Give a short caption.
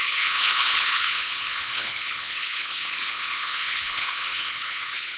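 Bosch Unlimited 7 cordless stick vacuum running in turbo mode over carpet, picking up red lentils: a steady airy suction hiss with a thin high motor whine.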